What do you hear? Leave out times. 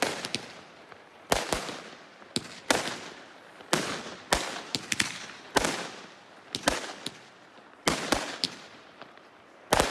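Fireworks display.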